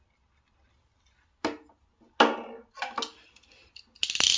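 Handling noise from a small plastic plant pot of potting soil and a metal spoon on a tabletop. After a near-silent start come several sharp knocks and clinks as the spoon is set down and the pot is moved, then a gritty scrape about half a second long near the end.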